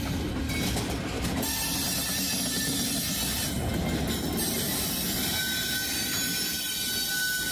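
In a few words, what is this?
freight train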